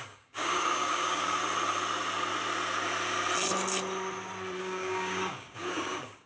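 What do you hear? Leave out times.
Hand-held immersion blender running in a stainless steel pot, puréeing cooked pumpkin and potato soup with a steady motor hum and churning.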